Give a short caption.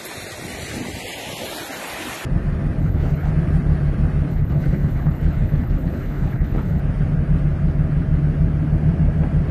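Steady hiss of wind-driven rain over flooded water.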